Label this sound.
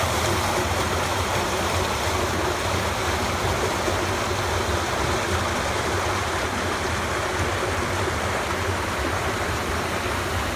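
gutter runoff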